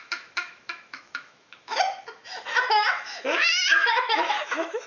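A young girl's fit of laughter in quick, even bursts that fade out about one and a half seconds in, then breaks out again louder with a man laughing along.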